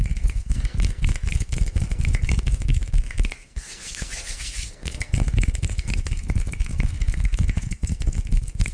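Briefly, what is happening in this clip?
ASMR hand sounds close to a sensitive microphone.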